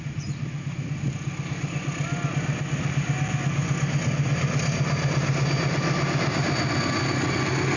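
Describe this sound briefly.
Container freight train passing at speed.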